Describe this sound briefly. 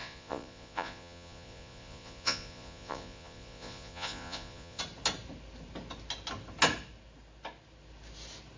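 Hammer blows on steel at a truck's rusted torsion bar mount.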